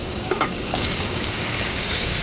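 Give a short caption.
Steady sizzle of food frying at a street food stall.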